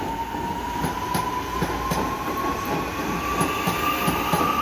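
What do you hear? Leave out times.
Series 8900 electric commuter train pulling away, its traction drive whining in a series of rising tones that climb step by step as it gathers speed, over the rumble of wheels on rail.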